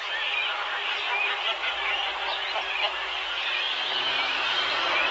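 Many birds chirping and calling over one another in a steady, busy chorus. A faint low hum joins about three and a half seconds in.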